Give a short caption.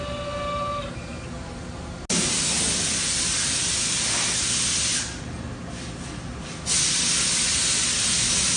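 A loud, steady hiss from the Okuma MCV-AII vertical machining center.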